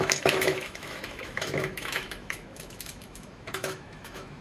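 Irregular clicking and clattering of small hard objects being handled and set down on a tabletop: a beaded bag and plastic skincare bottles and tubes. The clicks come thickest in the first second.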